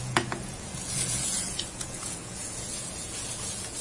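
Wire whisk stirring a thick yogurt-and-spice marinade in a ceramic bowl, soft and wet, with two light clicks against the bowl about half a second in.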